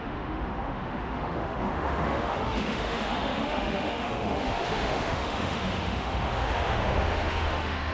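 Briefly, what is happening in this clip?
Road traffic on a busy city avenue: a steady hum of passing cars.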